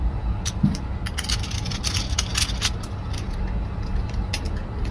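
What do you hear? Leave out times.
Light metal clicks and taps as hands handle and fit together the metal parts of a mechanical slingshot rifle.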